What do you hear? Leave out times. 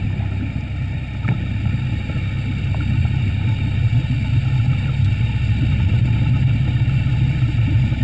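Underwater scooter running steadily: a low, even rumble of its motor and propeller wash, with a few faint ticks.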